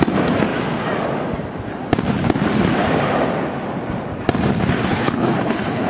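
Aerial firework shells bursting in the sky: about five sharp bangs, two of them close together about two seconds in, over a continuous rumble of echoing reports.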